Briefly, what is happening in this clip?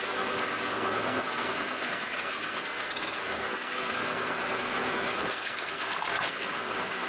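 MTZ-82 tractor's four-cylinder diesel engine running steadily while driving along a rough track, heard from inside the cab, with knocks and rattles from the cab.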